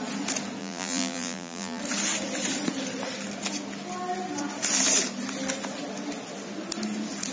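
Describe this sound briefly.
Flat plastic basket-wire strips rustling, scraping and clicking against each other as they are pulled and tucked through woven knots by hand, in many short scattered scrapes.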